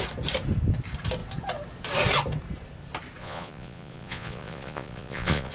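Hand file-guide sharpener rasping across the steel cutter teeth of a Stihl chainsaw chain in a series of uneven strokes, the longest and loudest about two seconds in, with short clicks between strokes.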